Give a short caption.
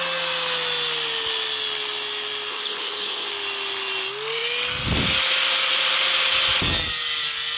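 Angle grinder with a cutoff wheel cutting through a hardened steel axe head, a steady motor whine over a harsh grinding hiss.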